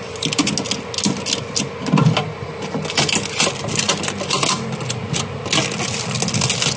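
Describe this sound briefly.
Blue packing tape being peeled off the shelves and fittings inside a new refrigerator and crumpled in the hand.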